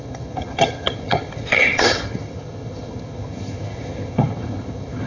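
A plastic Pantene shampoo bottle being squeezed and handled over a steel bowl: a few short sharp clicks in the first two seconds, the loudest about two seconds in. A dull knock follows about four and a half seconds in, as the bottle is set down on the table.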